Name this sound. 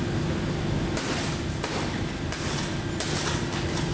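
hammer on glass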